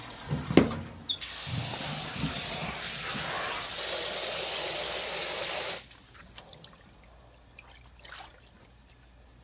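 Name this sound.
water tap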